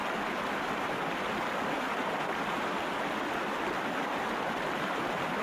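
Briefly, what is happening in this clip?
Stream water running, a steady, even rush that does not change.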